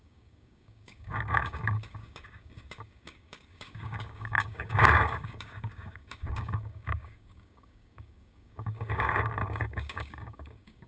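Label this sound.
footsteps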